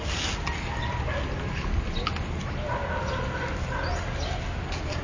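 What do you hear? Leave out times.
Chickens clucking faintly.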